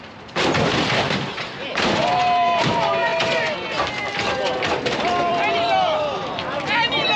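Lowrider hydraulics hopping a car: sharp bangs and slams as the car is thrown up and lands, about half a second in and twice more over the next two seconds. Then a crowd shouting and whooping, growing louder near the end.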